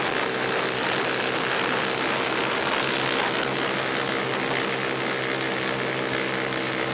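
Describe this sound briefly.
Motorcycle engine heard from on board while riding at speed, running steadily.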